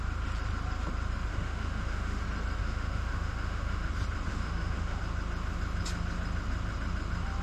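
Vehicle engine idling steadily, a low rumble with an even mechanical texture.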